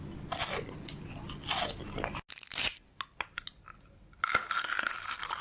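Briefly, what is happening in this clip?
Crunching, biting and chewing of food, close to the microphone.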